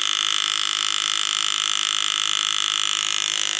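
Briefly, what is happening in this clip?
Pneumatic hand-engraving handpiece running with a steady buzz as its graver cuts into a coin.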